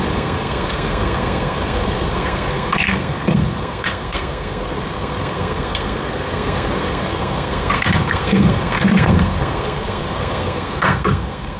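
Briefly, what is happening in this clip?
Eggs cracked one after another into a simmering clay tagine.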